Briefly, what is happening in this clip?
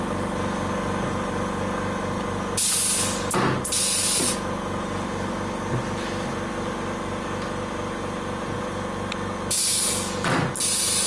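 Handheld pneumatic notcher punching aluminium composite panel: each stroke is a hiss of compressed air, a sharp snap of the punch.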